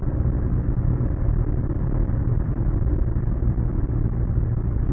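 Steady road and engine noise of a moving car, picked up inside the cabin by the dashboard camera.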